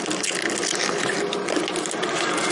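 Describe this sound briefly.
A cardboard laptop box being opened and its packing handled: a run of light clicks, scrapes and rustles from cardboard, paper and a foam insert, over a faint steady hum.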